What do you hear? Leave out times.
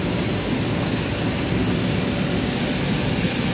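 PE extrusion coating machine for paper running: a loud, steady mechanical noise from its rollers, drives and blowers, with a few high steady tones in it.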